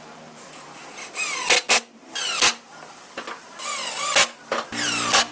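Cordless driver driving screws into pine wood in two runs, its motor whine rising in pitch as it speeds up, with several loud sharp clacks as the screws are driven and seat.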